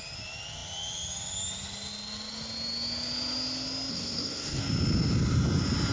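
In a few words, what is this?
RC helicopter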